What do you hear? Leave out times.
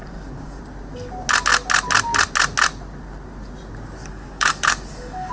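Still-camera shutters clicking: a rapid run of about seven shots.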